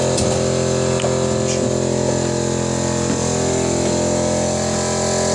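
Steady machine hum made of several even, unchanging tones, with a few faint clicks and knocks about half a second and a second in.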